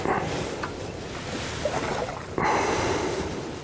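A hooked ghost carp splashing at the water's surface, with one louder sudden splash about two and a half seconds in that fades away over about a second.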